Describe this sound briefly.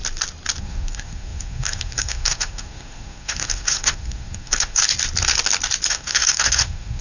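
3x3 speedcube being turned very fast by hand in timed solves: rapid runs of plastic clicks and clacks from the layer turns.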